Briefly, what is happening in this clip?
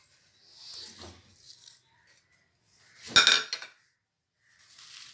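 A ceramic plate knocking against the rim of a stainless steel mixer-grinder jar in three short clusters of sharp clinks as green herbs are tipped in, with soft rustling of the leaves between them.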